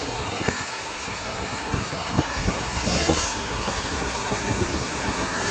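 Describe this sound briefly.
Distant jet airliner engines running across the airfield, a steady rushing noise, with wind buffeting the microphone in irregular low gusts.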